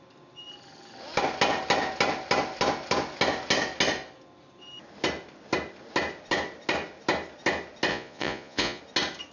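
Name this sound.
power hammer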